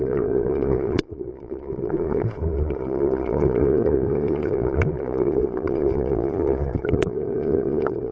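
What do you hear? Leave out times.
Underwater sound picked up by a camera in a waterproof housing: a continuous muffled rush and rumble of water, with scattered sharp clicks and a few brief dips in level.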